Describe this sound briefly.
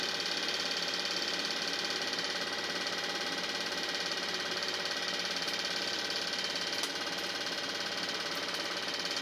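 Film projector running with a steady mechanical whirr and clatter, unchanging throughout.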